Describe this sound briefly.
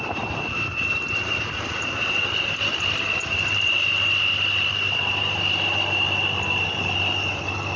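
A moving bus running along the road: engine hum and road noise, with a steady high-pitched whistle over it throughout.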